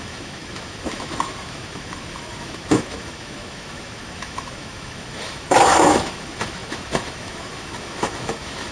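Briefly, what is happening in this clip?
Unboxing handling noise: cardboard box flaps pulled open and a plastic-wrapped fog machine lifted out, giving short scrapes, bumps and plastic crinkles.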